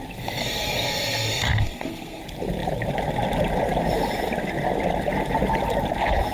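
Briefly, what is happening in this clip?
Muffled underwater noise picked up through a camera housing.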